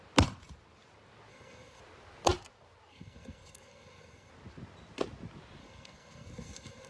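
Two sharp axe blows into an old weathered wooden beam, about two seconds apart, chopping off its end. After them come a lighter knock and the rustle and clatter of wood pieces being picked up off grassy ground.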